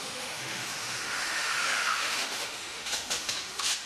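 Radio-controlled model racing cars running on an asphalt track: a steady high motor and tyre noise with a faint rising whine at the start and a few short sharp crackles near the end.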